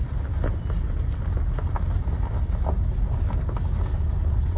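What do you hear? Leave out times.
Wind buffeting the microphone.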